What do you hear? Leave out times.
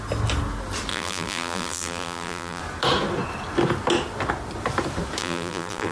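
Scattered clicks and knocks of a metal espresso portafilter and plastic coffee scoop being handled at a Mr. Coffee espresso machine, as ground coffee is loaded and the portafilter is brought up to the brew head.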